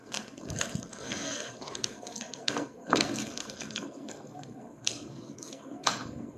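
Irregular sharp crackles and clicks from crispy deep-fried pork intestine (chicharon bulaklak), as the crunchy pieces are handled, dipped and chewed.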